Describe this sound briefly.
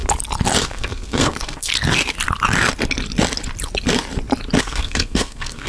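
Close-miked chewing of olbanggae-muk, a chewy, springy Korean water chestnut starch jelly: a dense run of wet, sticky mouth clicks and squelches.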